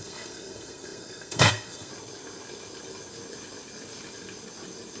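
Steady low hiss of a covered pan cooking over a lit gas burner, with one sharp knock about one and a half seconds in.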